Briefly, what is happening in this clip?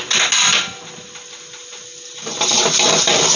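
An egg is cracked into a metal wok.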